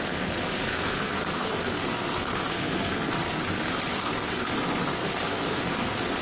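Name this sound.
stream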